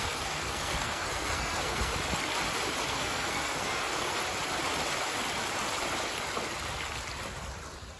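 Floodwater rushing and splashing along the side of a car as it drives through a deeply flooded road, a steady wash of water noise that eases a little near the end.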